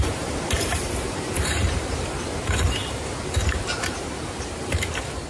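Scattered light clicks, knocks and scrapes at the ground, about one a second, as of a prospecting pick scraping back soil over a metal detector target, with a low rumble beneath.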